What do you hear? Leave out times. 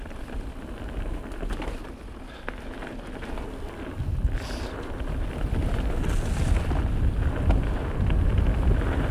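Wind buffeting the action camera's microphone as a Giant Trance Advanced full-suspension mountain bike rolls fast down a dirt trail, with the rumble of its tyres and scattered knocks and rattles from the bike over bumps.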